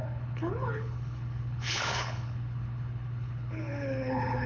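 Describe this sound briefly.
A scared shelter dog, a Boxer–Plott hound mix, gives a short rising-and-falling whimper.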